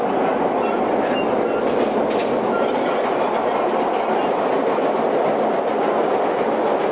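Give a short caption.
Vintage R1/R9 subway cars running through a tunnel, heard from inside the front car: a loud, steady noise of wheels and motors on the rails that never lets up.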